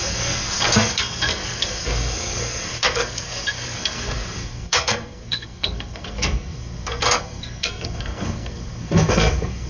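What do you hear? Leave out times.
Pipe wrench clanking and knocking against a Y-strainer's cap and copper pipe fittings as the cap is worked loose, a string of sharp metallic knocks over a steady hum.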